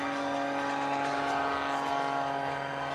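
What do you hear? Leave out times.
Oracle Challenger III aerobatic biplane's piston engine and propeller at high power, a steady drone whose pitch holds constant as the plane hangs nose-up on its propeller in a hover.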